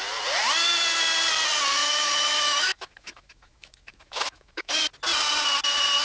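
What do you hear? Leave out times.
Cordless drill running through a drilling jig to drill out a stripped head bolt hole in an aluminium LS V8 block, in four long runs that stop abruptly.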